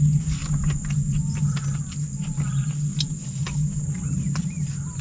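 Insects droning in one steady high tone over a low steady hum, with scattered small crinkles and clicks from a paper food wrapper being handled as food is eaten by hand. A few faint bird chirps.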